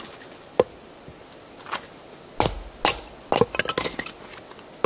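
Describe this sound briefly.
Skrama bush knife chopping into upright sticks of wood, splitting kindling: sharp wooden chops, some in quick runs of three or four and others alone.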